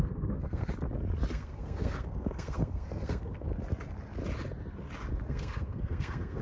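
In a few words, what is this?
wind, footsteps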